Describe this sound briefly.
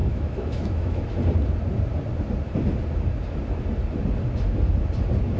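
KiHa 47 diesel railcar running between stations: a steady, loud low drone and rumble of its diesel engine and wheels on the rails.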